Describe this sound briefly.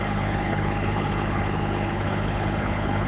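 Kubota tractor's diesel engine running steadily at idle, a constant low hum with a thin steady tone above it.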